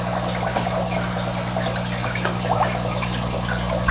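Water trickling and dripping as green Daphnia culture water is handled with a clear plastic tube, small scattered drips over a steady low hum. A short dull bump near the end.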